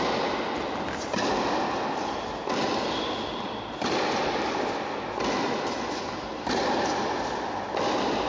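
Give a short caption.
Tennis ball struck by rackets and bouncing on an indoor hard court during a rally.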